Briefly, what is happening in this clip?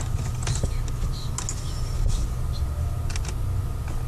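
Typing on a computer keyboard: irregular runs of key clicks over a steady low hum.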